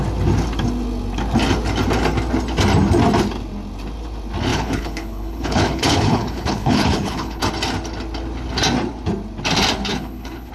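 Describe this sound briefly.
Caterpillar 312BL excavator's diesel engine running steadily, with frequent irregular knocks and scrapes as the bucket digs into rock and soil.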